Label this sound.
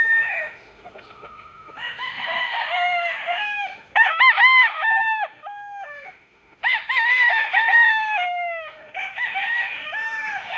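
rooster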